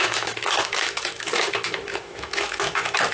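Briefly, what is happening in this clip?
Clear plastic blister packaging crinkling and crackling in the hands in irregular bursts, as the action figure is worked out of its tray.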